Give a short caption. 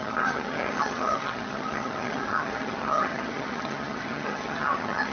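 Geese honking, many short calls scattered throughout, over a steady low hum.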